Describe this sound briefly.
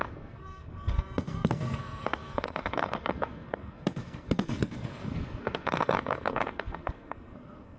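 Aerial firework shells bursting in quick succession, with sharp bangs and clusters of crackling.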